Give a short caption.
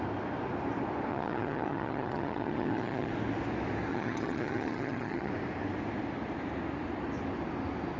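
Steady road traffic noise from a wide multi-lane city street: the continuous rush of passing cars.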